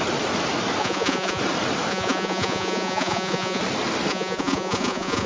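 Fast-flowing river rushing over a small waterfall: a steady, even rush of water with no breaks.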